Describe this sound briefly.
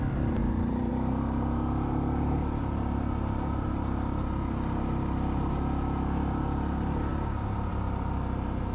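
A vehicle engine running steadily at low speed, heard from on board as it drives a dirt trail, with small rises and falls in revs.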